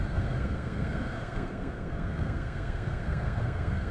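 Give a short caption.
Motorcycle cruising at a steady speed of about 65 km/h, its engine running evenly under a dense rumble of wind buffeting the helmet-level camera microphone, with a faint steady whine above.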